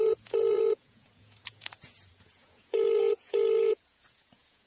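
Telephone ringback tone on a call that has not yet been answered: two double rings about three seconds apart, each two short low beeps with a brief gap, the British-Irish double-ring cadence.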